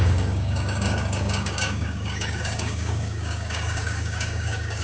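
Side-by-side utility vehicle's engine running with a steady low hum, heard from inside the cab, with a constant patter of small rattles and clicks from the cab and frame.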